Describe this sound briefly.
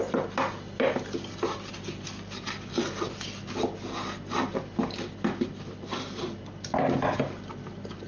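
A coffee-maker carafe being scrubbed inside with a sponge over a stainless-steel sink. Irregular knocks, clatter and rubbing come from the carafe against the sink and the utensils.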